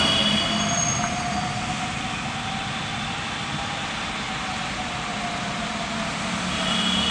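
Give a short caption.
Dense city traffic heard from inside a car: a steady low rumble of vehicles.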